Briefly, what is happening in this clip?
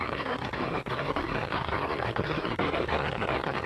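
Top fuel dragster's supercharged nitromethane V8 idling loudly, a rough run with rapid, uneven popping.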